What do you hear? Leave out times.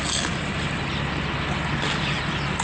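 Steady low hum of a car cabin, with a few faint soft clicks of someone chewing a crunchy taco.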